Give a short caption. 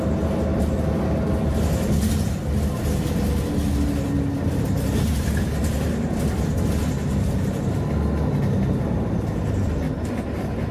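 Nova Bus LFS city bus in motion: a steady engine drone with road noise, the engine note shifting a few times as the bus changes speed.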